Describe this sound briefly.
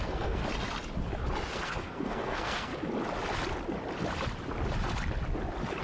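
Strong wind buffeting the microphone over surf.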